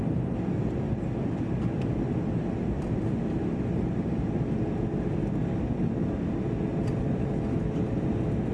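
Steady cabin noise inside an Airbus A320-212 in flight: the low drone of its CFM56 engines and the rush of air over the fuselage, with a faint steady hum.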